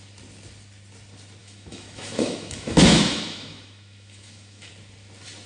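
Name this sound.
judo throw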